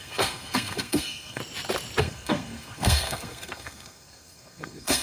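A series of irregular heavy knocks and thuds, about six in all, the loudest about three seconds in.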